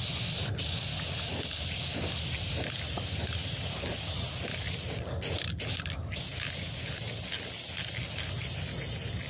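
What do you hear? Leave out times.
Aerosol spray paint can spraying in long continuous hisses, cut by several brief pauses as the nozzle is let go, over a low rumble.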